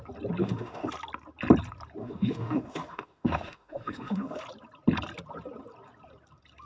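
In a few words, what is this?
boat paddle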